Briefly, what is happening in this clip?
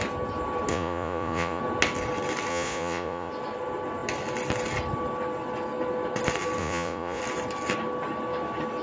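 Electric arc welding on a steel railing, the arc crackling and sizzling in irregular bursts, over a steady high hum.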